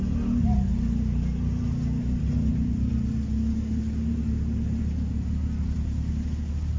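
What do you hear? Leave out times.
Steady low rumble of a running motor, with a faint steady high-pitched whine above it.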